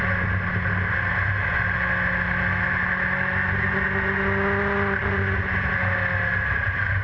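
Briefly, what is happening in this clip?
A dirt-track race car's engine heard from inside its cockpit, running steadily at speed.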